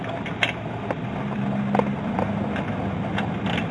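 Ratchet wrench clicking now and then as the brake caliper bracket bolts are turned out, over a steady low hum.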